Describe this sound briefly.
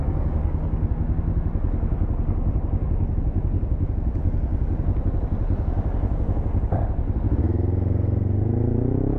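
Kawasaki ER-5 parallel-twin motorcycle engine heard from the rider's seat.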